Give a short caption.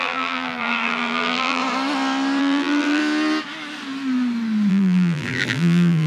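Peugeot 306 Maxi Kitcar rally car's high-revving 2.0-litre four-cylinder engine at full throttle, climbing in pitch through a series of quick upshifts.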